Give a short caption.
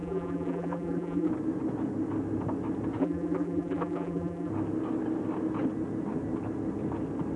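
Boat engine running at a steady drone, with a few light knocks on the deck.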